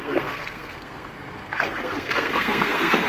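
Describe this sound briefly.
Water splashing and sloshing as people swim and wade through a shallow, muddy river.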